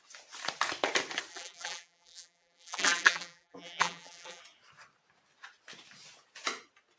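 Tarot deck shuffled by hand: cards sliding and slapping against each other in several short bouts with pauses between, and a card set down on the table.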